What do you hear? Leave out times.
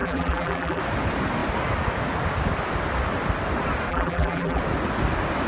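Steady rush of ocean surf on a shallow beach, with wind buffeting the microphone.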